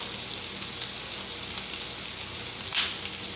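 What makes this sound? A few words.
frying pan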